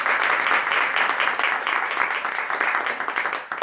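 Applause from a small audience, many people clapping together, dying away near the end.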